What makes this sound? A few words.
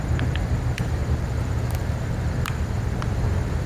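ambient hum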